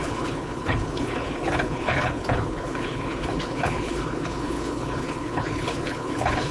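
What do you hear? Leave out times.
Sliced onions and hot pepper frying in a nonstick pan, a steady sizzle under irregular soft scrapes and taps of a silicone spatula stirring them across the pan bottom.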